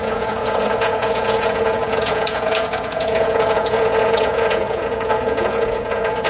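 A thin stream of rinse water draining out of an upturned mason jar through a plastic sprouting lid, splattering steadily into a metal kitchen sink, over a steady hum.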